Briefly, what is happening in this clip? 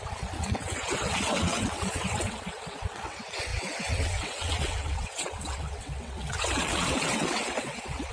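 Water waves lapping and splashing over a low rumble that comes and goes.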